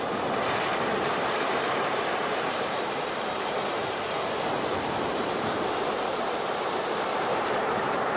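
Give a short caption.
Ocean surf on a beach.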